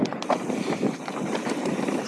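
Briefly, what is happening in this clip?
Mountain bike riding over a dirt track.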